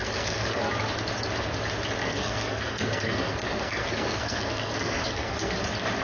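Hot oil sizzling and bubbling steadily in a countertop electric deep fryer around battered chicken wings, with a thick scatter of small crackles and pops.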